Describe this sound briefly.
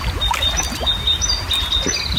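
Songbirds singing and chirping over a steady low rumble, with a few short sharp clicks scattered through.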